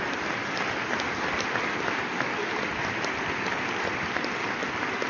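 Audience applauding steadily: many hands clapping in a dense, even patter that holds at one level.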